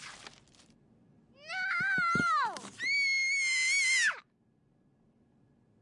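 A short breathy rush, then a high-pitched screaming cry in two parts: the first wavers and falls away, and the second is held for about a second and a half before dropping off suddenly.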